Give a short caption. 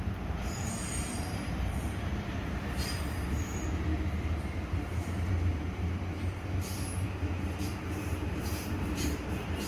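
MTR M-Train electric multiple unit running on the Kwun Tong Line.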